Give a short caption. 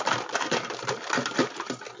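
Plastic baby-bottle parts clattering and knocking together as a hand rummages through them in a stainless steel basin of soapy water, with water sloshing.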